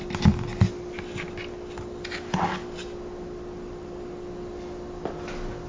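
A few sharp knocks and clicks of a plastic protein-powder tub being handled and scooped from, over a steady hum.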